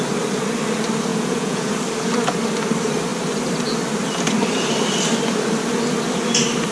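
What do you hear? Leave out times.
Carniolan honeybee colony buzzing steadily as a faint, even drone over an opened hive. A few light clicks come from the hive tool and hands on the wooden frames.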